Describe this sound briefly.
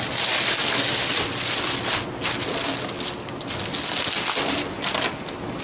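Plastic packaging crinkling and rustling in irregular bursts as a plastic-wrapped pair of slides is pulled out of a poly mailer bag and handled.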